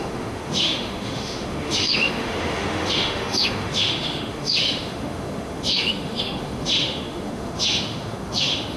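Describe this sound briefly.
A bird chirping over and over.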